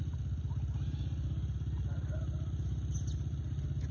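Small dirt bike engine running steadily, a low, even rumble with no revving.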